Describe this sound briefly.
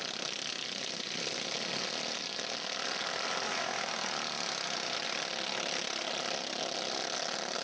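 Several dirt-track racing go-karts running at speed together, their small engines making a dense, continuous buzz that swells and dips slightly as karts pass.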